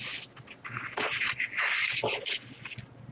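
A sheet of origami paper being handled and folded: irregular rustles and crinkles, loudest about one and a half seconds in.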